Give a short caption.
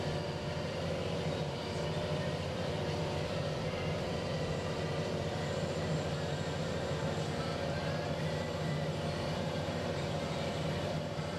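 Fendt 930 tractor's six-cylinder diesel engine running steadily under load, heard close from on board while it pulls a Kverneland plough through heavy clay stubble.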